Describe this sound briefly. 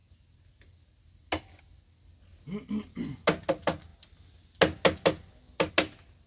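A series of sharp wooden knocks and clacks as a cedar slab and its clamping gear are handled on sawhorses. A few light taps come first.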